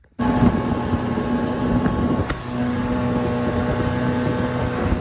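Sterndrive motorboat running underway at speed, its engine holding a steady note over the rush of the wake, with wind buffeting the microphone. It starts abruptly about half a second in. The engine is running as it should.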